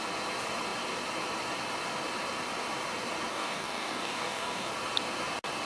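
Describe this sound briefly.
Electric motor and pump unit in the base cabinet of a printing machine, running steadily with an even hiss and faint hum.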